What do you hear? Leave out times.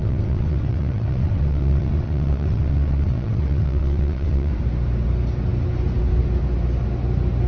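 Inside a JNR-era 455/413-series electric express train pulling slowly away from a station: a steady low rumble of the running gear and motors.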